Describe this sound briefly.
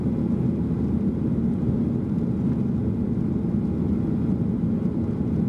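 Steady cabin noise of a Boeing 737-800 in flight, heard inside the cabin: the hum of its CFM56 jet engines and the rush of air along the fuselage, even and unchanging, with most of its weight low down.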